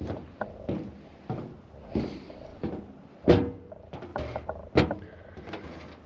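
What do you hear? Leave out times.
Footsteps on a boat dock's decking: a run of irregular hollow knocks and thuds.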